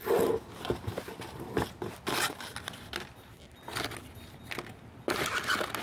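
Cardboard box flaps and crumpled packing paper rustling and crinkling as hands dig through a parts box, in irregular scrapes and crackles, busiest near the end.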